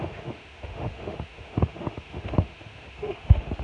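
Irregular soft thumps of bare feet bouncing on a trampoline mat, with knocks and rustle from the jostled phone, the heaviest thumps in the second half.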